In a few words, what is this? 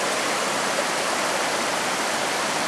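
stream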